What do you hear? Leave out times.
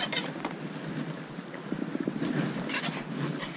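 Wind buffeting the camera microphone in an uneven rumble, with a few brief rustling swishes mixed in.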